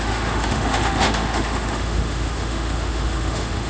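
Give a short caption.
Mini tractor engine running steadily while driving a post-hole digger auger into the soil.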